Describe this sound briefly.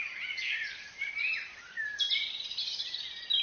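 Small birds chirping and twittering: many short, quick, overlapping calls in spells that come and go, over a faint steady high hiss.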